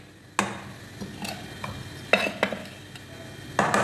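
Metal spoon scraping and clinking against an aluminium pot while spooning tomato sauce over stuffed vegetables; a few sharp knocks, the loudest cluster near the end.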